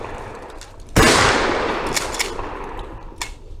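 A single shotgun shot about a second in, its echo dying away over about two seconds, followed by a few light clicks.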